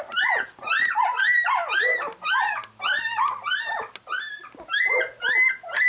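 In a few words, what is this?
puppy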